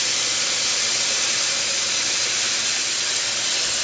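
Tap water running steadily from a kitchen faucet into a plastic pitcher as it fills.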